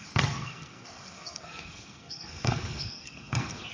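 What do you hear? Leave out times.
Footsteps of a person walking on a concrete court.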